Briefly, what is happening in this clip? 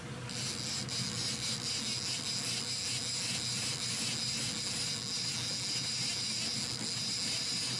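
Boat engine running steadily under way.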